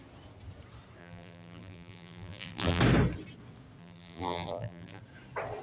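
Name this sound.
door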